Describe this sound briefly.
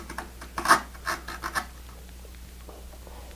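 Hand chisel paring thin shavings from a wooden finger-joint pin: a few short, faint slicing scrapes, in two small groups with a quiet pause between.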